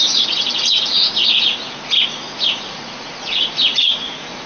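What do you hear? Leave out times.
Birds chirping: many short, high chirps in quick clusters, coming again and again, over a faint steady low hum.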